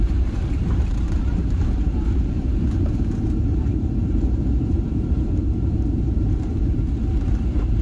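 Boeing 737-800 with CFM56 engines heard from inside the cabin during the landing roll: a loud, steady low rumble of engines, wheels and runway.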